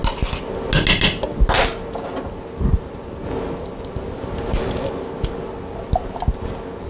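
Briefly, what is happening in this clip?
A spoon scraping thick pumpkin puree out of a tin can into a mixing bowl.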